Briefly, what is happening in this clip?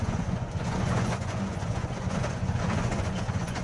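Motorela's motorcycle engine running steadily while the vehicle is under way, with frequent knocks and rattles as it jolts over a rough road.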